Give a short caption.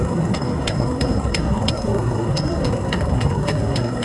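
Steady low vehicle rumble.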